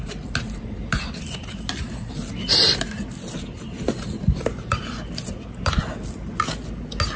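Bowl scraper working sticky sourdough out of a glass bowl: scattered light taps and clicks against the glass, with one short, louder scrape about two and a half seconds in.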